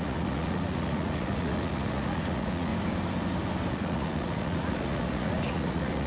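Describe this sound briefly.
A MARC commuter train's diesel locomotive running steadily alongside its bilevel coaches, a constant low hum with noise on top.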